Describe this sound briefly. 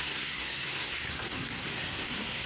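Whole selar (scad) fish frying in hot oil in a small pan: a steady hiss with many scattered crackles and pops.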